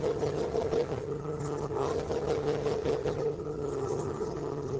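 Shelby Mustang V8 revved hard while standing still and held at high revs. The revs dip briefly about two seconds in, then slowly sag near the end.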